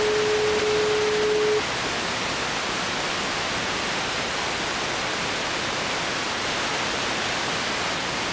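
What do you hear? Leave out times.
Steady loud hiss of static-like noise that runs without a break.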